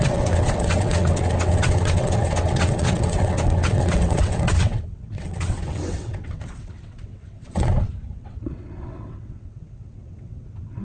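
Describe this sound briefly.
Hand-spun canvas spinner turning under a wet acrylic pour canvas, rattling with fast, steady clicks as it spins.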